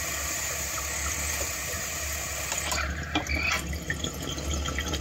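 Water bubbling steadily through a glass bong's percolators as one long hit is drawn through a FlowerPot vaporizer. A few sharp clicks come about three seconds in, as the metal vaporizer head is handled.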